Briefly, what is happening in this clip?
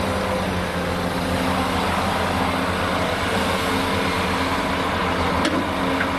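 Heavy diesel engine of a Volvo EC480D L crawler excavator running steadily under load as it digs and swings, with several held engine tones, and a tipper truck's engine running alongside.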